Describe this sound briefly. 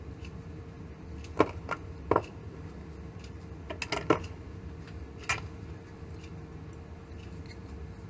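Handling noise from hand tools and materials at a fly-tying vise.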